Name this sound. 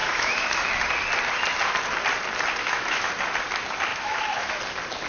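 audience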